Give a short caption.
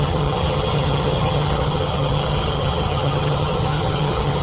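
Pink noise from a speaker system, heard through Shure SE215 in-ear monitors fitted in a binaural dummy-head microphone: a steady, even hiss.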